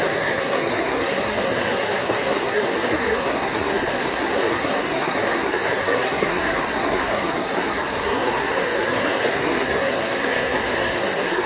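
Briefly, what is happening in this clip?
Steady rushing of river water spilling over a low concrete weir, an even unbroken sound.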